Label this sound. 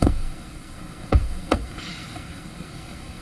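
file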